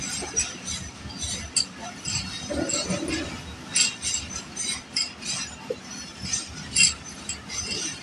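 Pakistan Railways passenger coaches rolling past close by: a low steady rumble with irregular sharp metallic clinks and clicks from the wheels and running gear on the rails.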